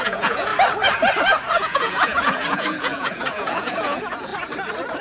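A group of people laughing together, many voices overlapping, slowly dying away toward the end.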